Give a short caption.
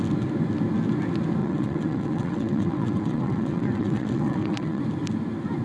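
Airliner cabin noise on descent for landing: the steady, deep rush of the jet engines and airflow heard from a window seat.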